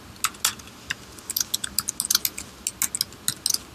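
Typing on a computer keyboard: an uneven run of key clicks, several a second.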